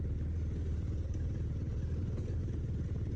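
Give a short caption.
Motorcycle engine running steadily at low revs as the bike is ridden slowly over a dirt track.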